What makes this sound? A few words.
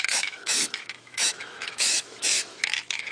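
spray paint can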